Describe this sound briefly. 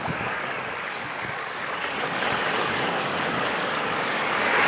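Small waves washing up a sandy beach at the water's edge.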